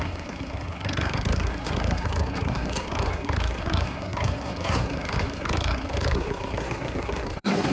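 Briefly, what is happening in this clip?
Mahindra 475 DI tractor's diesel engine running with a heavy low rumble as it works with a loaded trailer.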